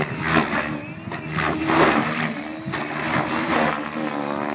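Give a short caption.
Electric Gaui X5 RC helicopter flying aerobatics, its rotor head spun at about 2600 rpm by a Scorpion motor: a continuous rotor and motor whine whose pitch rises and falls as the blades load up through flips and passes.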